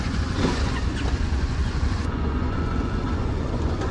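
Motorcycle engine idling steadily just after being started, with an even low beat.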